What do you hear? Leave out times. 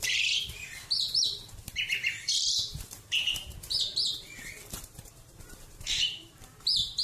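Asian pied starling (jalak suren) singing loudly: a long run of short, high-pitched chattering and whistled notes in bursts, with brief pauses between phrases.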